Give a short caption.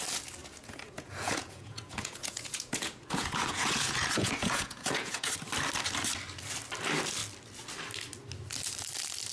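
Plastic shrink wrap crinkling as it is torn off a trading-card box.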